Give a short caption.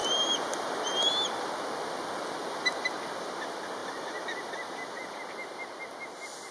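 Osprey calling.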